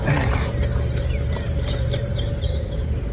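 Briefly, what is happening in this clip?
Baitcasting reel being cranked while fighting a hooked fish, with groups of short sharp clicks over a steady low rumble.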